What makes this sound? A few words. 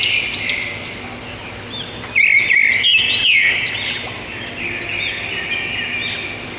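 birds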